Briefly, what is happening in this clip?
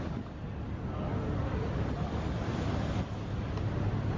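Steady rush of churning river water and wind buffeting the microphone, over a continuous low engine drone.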